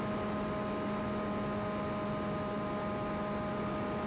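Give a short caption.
Electric motor and propeller of a 1 m FPV flying wing, heard from the camera on board in flight: a steady, loud drone over heavy rushing wind.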